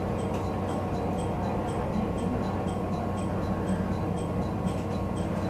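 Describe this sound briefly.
Diesel railcar running noise heard from inside the car, a steady rumble and hum as the train pulls into a station.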